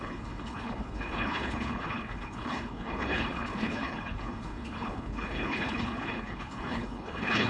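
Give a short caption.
Row of motor-driven pestle-and-bowl grinders running.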